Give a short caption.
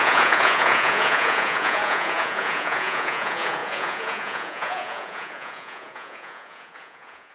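Audience applauding steadily, with a few voices calling out.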